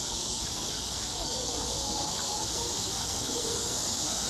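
Steady, high-pitched chorus of insects such as crickets, continuous and unchanging.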